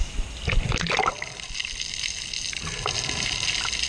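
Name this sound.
water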